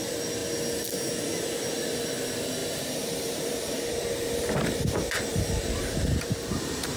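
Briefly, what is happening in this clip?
Vacuum cleaner motor running steadily with an even drone, used to vacuum out a truck.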